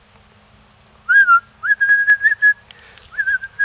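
A person whistling to call a puppy: a run of short, warbling whistle notes at one steady pitch, starting about one and a half seconds in, breaking off briefly and starting again near the end.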